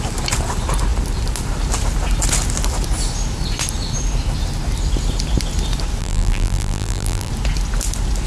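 Small wood campfire crackling, with scattered sharp pops at irregular intervals over a low steady rumble.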